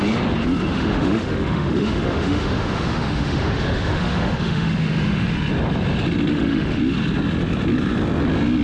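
KTM 300 EXC two-stroke single-cylinder enduro engine being ridden hard, its pitch rising and falling over and over as the throttle is opened and closed, with a dense rushing noise behind it.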